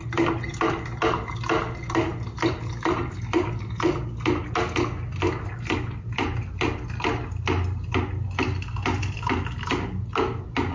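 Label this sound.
pouring water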